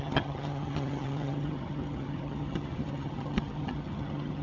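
Jeep Wrangler engine idling steadily, with a sharp knock about half a second in and a few fainter clicks later.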